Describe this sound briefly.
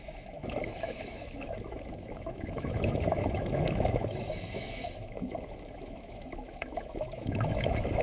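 Scuba diver breathing through a regulator underwater.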